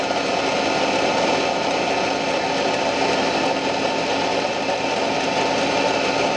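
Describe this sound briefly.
Drill press running steadily while a small bit bores spoke holes into a wooden wheel rim.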